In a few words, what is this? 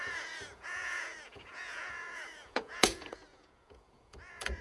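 crow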